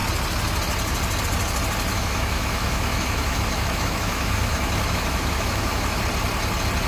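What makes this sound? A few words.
truck engine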